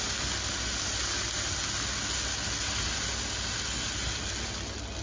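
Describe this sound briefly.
Boiling water from an electric kettle pouring into a hot wok of fried garlic and spice paste, a steady hiss of sizzling and gushing water.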